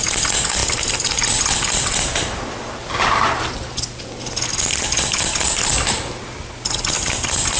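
Barber's scissors snipping hair in quick runs of metallic clicks, in three bursts, with a softer rustle in the gap between the first two.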